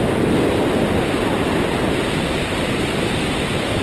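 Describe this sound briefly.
Loud, steady rush of freefall wind buffeting a skydiver's camera microphone, with small swells in strength.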